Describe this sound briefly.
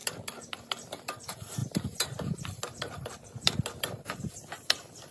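Charcoal and wood-chip fire in a grill crackling.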